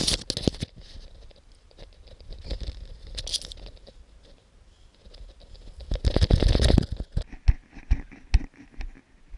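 Dry grass rustling and crunching underfoot as someone walks quickly through a tall dead pasture, with three louder bursts of brushing. Near the end come a run of sharp separate crunches.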